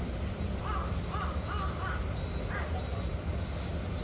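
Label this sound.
crow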